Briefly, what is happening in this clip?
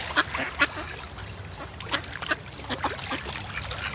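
Ducks quacking repeatedly in irregular bursts.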